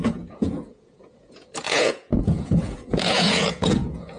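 Packing tape being pulled off the roll and laid across a cardboard box: two short pulls, about two and three seconds in, with a few knocks on the box between them.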